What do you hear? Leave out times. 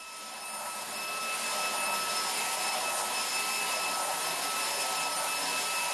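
Roidmi F8 cordless stick vacuum running as its motorised roller head is pushed over a shag rug.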